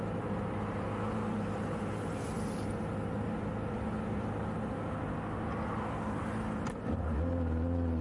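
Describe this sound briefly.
Sport motorcycle engine idling steadily.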